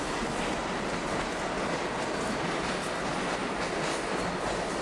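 Subway train noise in an underground station: a loud, steady rumble and rattle that holds level throughout.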